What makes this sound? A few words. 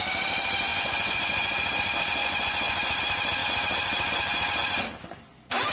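starter motor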